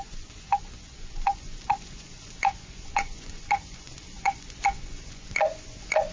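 Claves playing alone in an uneven repeating rhythm, about two strokes a second, as the intro of a son cubano recording, over faint hiss. A soft held note comes in beneath the strokes near the end.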